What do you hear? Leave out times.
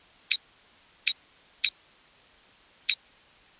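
Computer mouse clicking: about sixteen single sharp clicks at uneven intervals, with silence between them.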